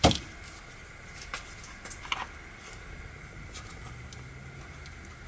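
A sharp click about a third of half a second in, then a few fainter clicks and taps. These come from cast resin puzzle pieces and a rubber mould being handled on a workbench.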